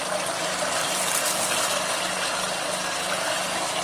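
Steady rush of running water, with a faint low hum underneath that pulses at an even rate.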